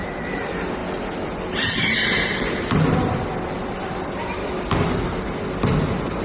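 A basketball hitting hard three times, about a second or two apart, as it is shot at the hoop and bounces on the concrete court. Just before the first hit there is a loud, brief burst of noise.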